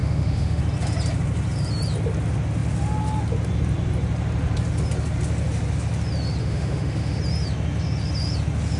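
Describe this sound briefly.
Flock of domestic pigeons feeding on the ground.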